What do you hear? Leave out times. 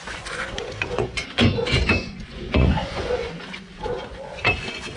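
Metal clinks and knocks of steel drum brake hardware and hand tools being handled at a van's rear brake backing plate. There are several sharp hits with brief metallic ringing.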